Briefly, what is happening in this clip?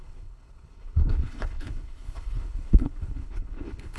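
Handling noises of fabric being fitted and smoothed onto glued van panels: irregular scraping, rubbing and rustling with scattered clicks and knocks.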